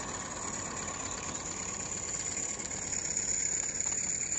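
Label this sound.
model steam locomotive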